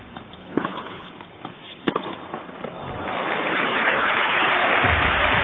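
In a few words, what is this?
tennis ball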